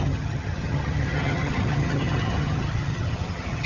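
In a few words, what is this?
car door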